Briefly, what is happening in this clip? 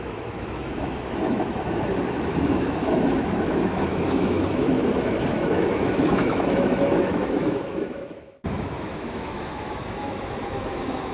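Tatra T3 tram running along street track.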